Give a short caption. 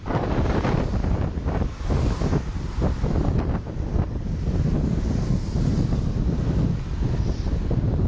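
Wind buffeting the microphone of a camera carried on a moving bicycle: a loud, steady rush with a few brief dips.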